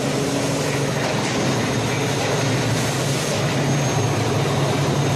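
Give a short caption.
Fertilizer blending line machinery running steadily (elevator, conveyor and bagging machine), a loud continuous mechanical rumble with a steady low hum.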